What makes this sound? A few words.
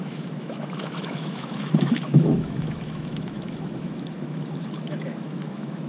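landing net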